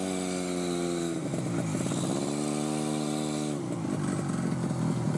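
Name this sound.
snowmobile engine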